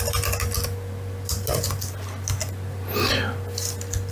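Typing on a computer keyboard: a quick run of keystrokes at first, then scattered single keystrokes.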